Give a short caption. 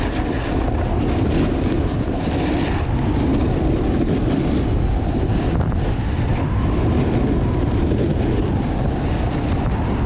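Wind buffeting an action camera's microphone at speed.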